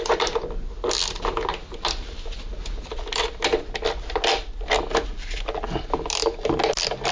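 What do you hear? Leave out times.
Hand ratchet with a long extension clicking in quick, irregular runs as the bolts of a Toyota VVTL-i engine cover are undone.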